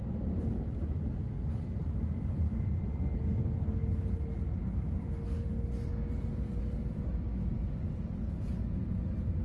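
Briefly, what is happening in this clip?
Shinkansen bullet train heard from inside the passenger car as it pulls out of the station and gathers speed: a steady low rumble of the running train, with faint electric-motor whines slowly rising in pitch.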